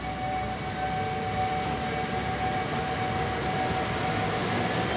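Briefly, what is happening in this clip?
Watarase Keikoku Railway WKT-series diesel railcar running past close by, engine running and wheels on the rails, with clicks and knocks as it goes over the track.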